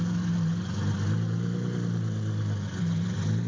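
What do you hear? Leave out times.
Mansory Carbonado Apertos's twin-turbo V12 idling, with several short throttle blips, each a quick rise and fall in pitch.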